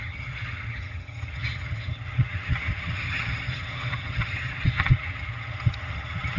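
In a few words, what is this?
wind noise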